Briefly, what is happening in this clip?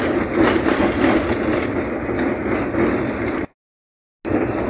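Volkswagen Kombi motorhome driving on a dirt road, heard from inside the cab: steady engine and road noise.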